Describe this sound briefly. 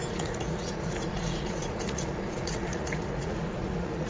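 Wire whisk clicking and scraping against a ceramic mixing bowl while stirring a wet batter, in light scattered taps.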